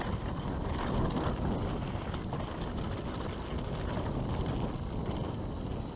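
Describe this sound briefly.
Mountain bike riding fast down a rough dirt trail: wind buffeting the microphone, tyres running over dirt and rocks, and the chain and frame rattling with many short clicks and knocks over the bumps.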